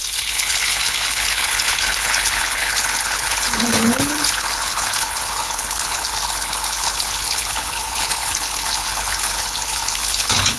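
Melted butter and poured-in soy-and-honey teriyaki marinade sizzling in a hot nonstick frying pan, a steady crackling hiss. A single knock comes near the end.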